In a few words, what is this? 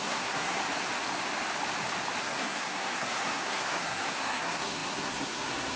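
stream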